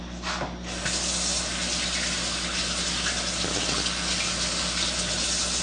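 Kitchen tap turned on about half a second in, then water running steadily into the sink.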